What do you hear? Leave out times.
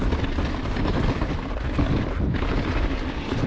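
Chromag Rootdown hardtail mountain bike ridden fast downhill on a dirt trail: tyres rolling over dirt and roots, with the frame and drivetrain rattling and knocking over bumps and wind on the microphone, a few sharper knocks standing out.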